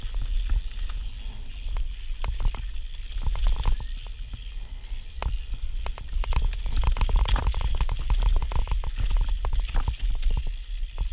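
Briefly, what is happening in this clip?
Santa Cruz Megatower mountain bike descending a dirt trail at speed, heard through a GoPro's microphone: steady wind rumble on the mic with irregular rattles and knocks from the bike running over roots and rough ground.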